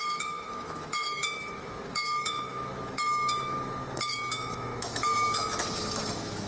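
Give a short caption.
A road vehicle passes.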